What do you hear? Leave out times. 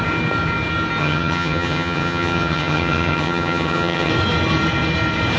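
Union Pacific double-stack intermodal freight cars rolling past on the rails.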